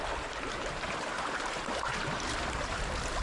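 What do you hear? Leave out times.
Wind buffeting the microphone over the rush of sea water on a rocky shore.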